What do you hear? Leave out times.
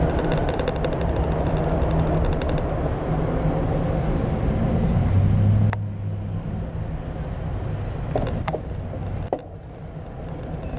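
Steady rush of wind and road noise on a bicycle-mounted camera riding through city car traffic.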